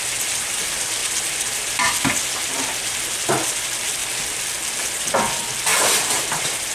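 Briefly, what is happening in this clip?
Ground beef and sausage with crushed tomatoes sizzling in a skillet, a steady hiss that fades slightly.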